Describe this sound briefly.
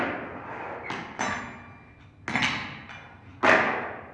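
A fingerboard popping and landing on a wooden tabletop and a small rail: many sharp clacks of the deck and trucks, each with a short ringing tail, coming in irregular runs with brief pauses.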